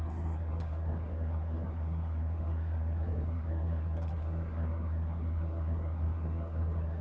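Airliner cabin noise in cruise flight: the steady, loud rush of the jet engines and airflow, with a strong constant low hum.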